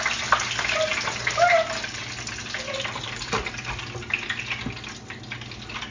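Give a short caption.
Hot oil in an electric deep fryer sizzling and crackling as chicken strips fry, growing gradually quieter.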